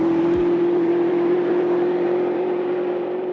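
A car engine held at high, nearly steady revs, its pitch creeping slowly upward, with a drop in pitch at the very end.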